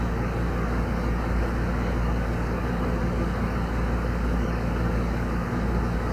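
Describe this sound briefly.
Window air conditioner running: a steady rush of fan noise over a low, even hum.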